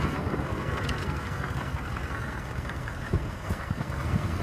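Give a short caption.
A GMC Sierra 2500 plow truck's diesel engine running as the truck moves, heard outside the cab window.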